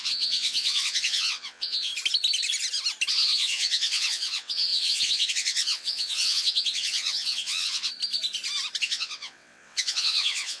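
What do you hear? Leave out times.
Lure recording of whistling ducks (belibis) calling: a busy chorus of many overlapping high whistles.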